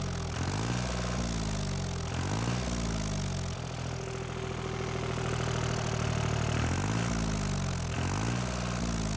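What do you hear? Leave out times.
Goldoni 240 Universal tractor's diesel engine running after standing unused for a long time, heard close to its exhaust pipe.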